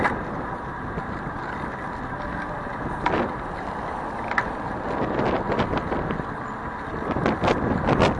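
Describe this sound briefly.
Steady street-traffic and riding rumble heard from a moving bicycle in city streets.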